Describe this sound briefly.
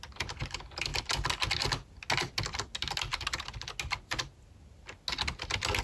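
Typing on a full-size computer keyboard.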